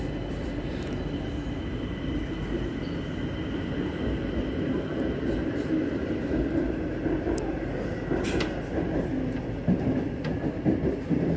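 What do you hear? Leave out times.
Madrid Metro Line 9 train running, heard from inside the car as it pulls out and gathers speed.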